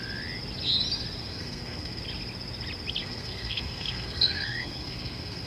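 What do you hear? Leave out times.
A steady high-pitched insect drone from crickets or cicadas.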